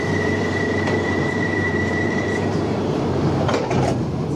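London Underground tube train running at a platform, with a steady low rumble and a high steady whine that stops about two and a half seconds in. A couple of sharp knocks follow near the end.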